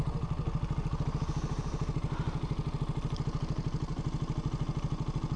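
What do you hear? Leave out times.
A KTM Duke's single-cylinder engine idling steadily with an even, quick pulse.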